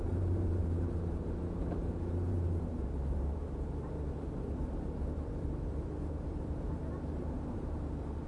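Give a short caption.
Car engine and road noise inside the cabin while driving.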